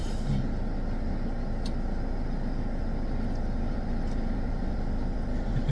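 Steady low rumble inside a parked car's cabin: the engine idling with the heater fan blowing on full.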